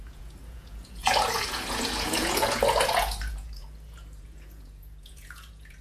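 Water poured from a jug over a person sitting in a filled bathtub: a rush of splashing water that starts suddenly about a second in and lasts about two seconds, then faint drips and small splashes into the bath.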